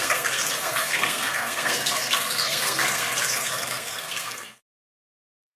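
Water splashing and trickling steadily down a small tabletop waterfall fountain, fading out about four seconds in.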